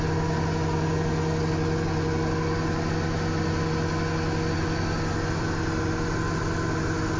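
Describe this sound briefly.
Mercruiser 5.7 L small-block V8 marine engine idling steadily, running with its newly replaced engine circulating water pump driven by the serpentine belt.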